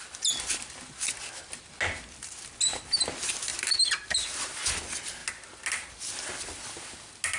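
Pliers gripping and twisting the seized stub of a snapped starter bolt in a starter motor held in a vise: a string of short high squeaks and scattered clicks of metal working on metal.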